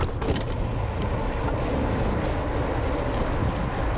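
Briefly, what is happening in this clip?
Steady rush of wind and road noise from riding a bicycle through city traffic, with a low rumble throughout and many faint ticks.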